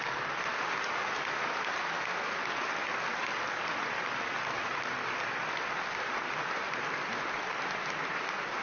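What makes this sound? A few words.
applause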